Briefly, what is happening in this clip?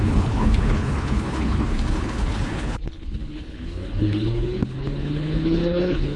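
Lamborghini Huracán's V10 engine heard from inside the cabin, accelerating hard: the engine note rises in pitch again and again, dropping back at each gear change, between stretches of steadier cruising.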